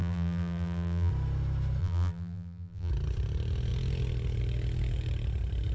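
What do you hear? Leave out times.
Off-road vehicle engines.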